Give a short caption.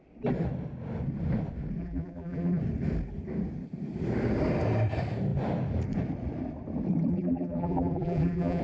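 Shallow seawater heard underwater: muffled churning and rumbling surges of water moving over the sand, with scraping.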